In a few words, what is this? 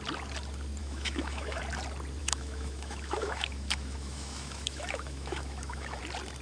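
kayak paddle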